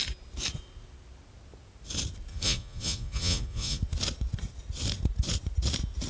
Sound effects > Objects / House appliances
Knipex 41 04 180 locking pliers (Handling noise)
Subject : Recording a Knipex 41 04 180 locking pliers / vice grip. General handling noise. Screwing, clipping air, wood, other. Date YMD : 2025 July 07 Location : Indoors. Sennheiser MKE600 P48, no filter. Weather : Processing : Trimmed and maybe sliced in Audacity.
cling, metal, mke-600, clamping, clamp, knipex, screwing, opening, pliers, close-up, indoor, clang, tascam, Sennheiser, hardware, fr-av2, closing, tool, locking-pliers, mke600